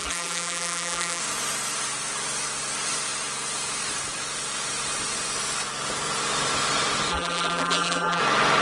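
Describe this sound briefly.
CNC plasma cutter cutting steel plate: a steady hiss of the plasma arc over a constant electrical hum.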